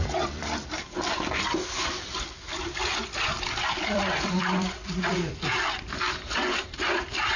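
Hand-milking into a metal pail: squirts of milk from a cow's teats hiss into the bucket, about two or three jets a second as the hands alternate.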